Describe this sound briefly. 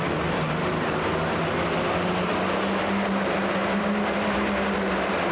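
Ford 9000 hot farm pulling tractor's turbocharged diesel engine running flat out while pulling a weight-transfer sled.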